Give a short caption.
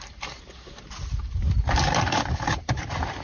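A person eating fast food close to the microphone.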